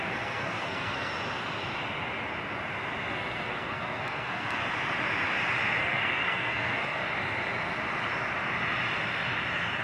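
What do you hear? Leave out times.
Boeing 737-400's CFM56 turbofan engines running at low power as the jet taxis, a steady jet noise with a high whine.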